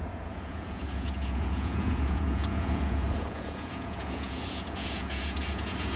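Diesel freight locomotive running with a steady low engine rumble that gets louder about one and a half seconds in. Sharp, irregular clicks come in at the same point and carry on to the end.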